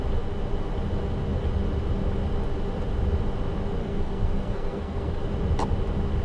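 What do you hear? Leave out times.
Airbus A320 flight deck noise while taxiing with the engines at idle: a steady rumble and hum.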